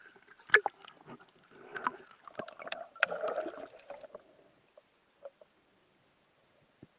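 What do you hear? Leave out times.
Underwater sounds around a spearfisher and his speargun.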